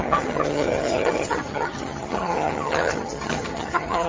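Chickens clucking quietly, several short low calls overlapping from more than one bird.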